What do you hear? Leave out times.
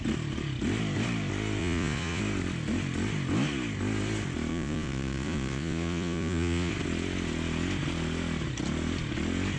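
Enduro motorcycle engine running, its revs rising and falling repeatedly as it is worked over loose rock, with stones clattering under the tyres.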